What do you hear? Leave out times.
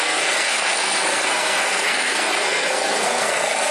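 Air ambulance helicopter's turbine engines and rotors running loud and steady as it lifts off the helipad and climbs into a hover, with a thin high turbine whine over the rotor noise.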